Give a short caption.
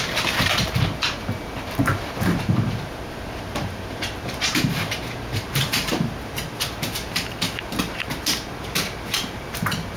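A beagle's claws clicking and tapping on hardwood and tile floor as it scrambles after and noses a tennis ball.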